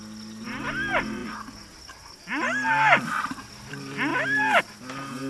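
Spanish fighting bulls bellowing: a run of about four loud calls, each rising and then falling in pitch, roughly one every second and a half, with a steady low drone beneath. These are the challenge calls of four-year-old bulls squaring up to fight.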